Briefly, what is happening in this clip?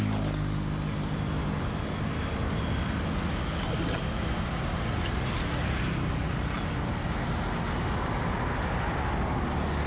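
Road traffic passing close by: trucks, cars and motorbikes.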